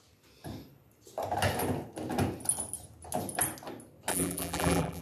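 Brass door-lock cylinder being pushed into the lock by hand: irregular metal clicks and scrapes, with the keys hanging from it jingling. It starts after about a second and a half and is loudest about four and a half seconds in.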